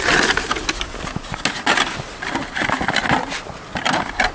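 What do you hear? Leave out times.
Light metallic clinks and taps as a thin folding metal windscreen is stood up around a brass spirit stove and its pot on a rock: a few sharp separate knocks.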